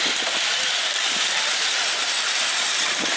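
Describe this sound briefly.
Several battery-powered Power Wheels ride-on cars running at once: a steady whirring of their small electric motors and plastic gearboxes, with scattered knocks and clicks as the plastic bodies bump into each other.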